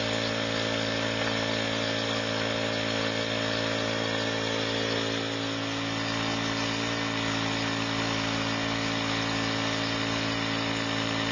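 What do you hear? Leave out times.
Gasoline engine of a recreational suction gold dredge running steadily, driving its pump, over the rush of river water.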